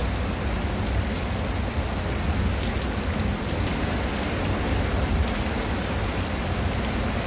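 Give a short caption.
Steady heavy rain falling on a wet concrete path and grass: an even hiss with scattered drop ticks.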